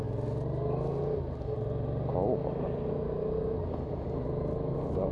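Yamaha XSR700's 689 cc parallel-twin engine pulling away from a stop and accelerating, with a brief dip in revs about two seconds in. A sharp click comes near the end.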